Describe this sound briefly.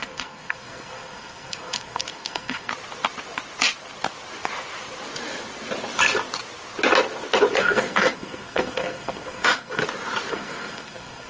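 Hard plastic Playmobil pieces being handled and pressed together: a scatter of small sharp clicks and taps.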